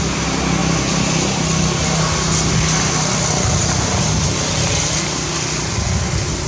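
Steady low hum of a running motor under a constant outdoor hiss.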